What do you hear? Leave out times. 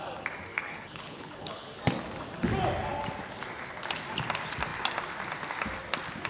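A table tennis ball struck by paddles and bouncing on the table during a rally: a run of sharp, irregular clicks in a reverberant hall.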